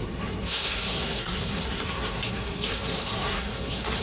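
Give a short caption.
Chopped onions hitting hot cooking oil in a pan and sizzling, starting suddenly.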